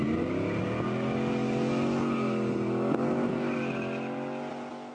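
Pickup truck's engine pulling hard as the truck accelerates toward the camera, its note rising over the first second, holding, then climbing again before fading and cutting off at the end.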